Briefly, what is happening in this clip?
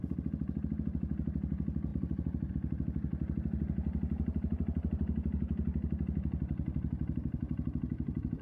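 Honda CRF150L's single-cylinder four-stroke engine idling through a Nurifumi Rocket 4 aftermarket slip-on muffler.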